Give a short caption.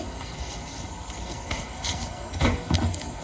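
Steel screwdriver prying at the impulse coupling gear of an IHC H1 magneto, working it up off the shaft: scattered metallic clicks and scrapes.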